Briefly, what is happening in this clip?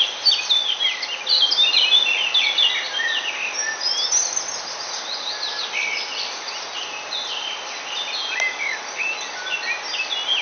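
Several small songbirds singing in spring woodland, a dense chorus of quick high chirps and trills.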